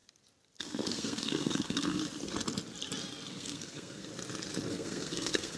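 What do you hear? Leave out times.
Frothy fresh camel's milk poured in a thick stream from a steel bowl into a steel milk pot, splashing steadily into the pot.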